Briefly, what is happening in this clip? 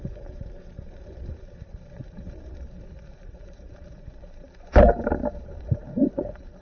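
Underwater sound of a night spearfishing dive, muffled water gurgling and rumbling with sharp knocks and bumps now and then.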